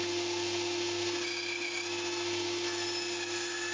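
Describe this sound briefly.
Bandsaw running with a steady hum while its narrow blade cuts a small block of wood along curved lines; a higher whine from the cut comes and goes and shifts in pitch as the block is fed and turned.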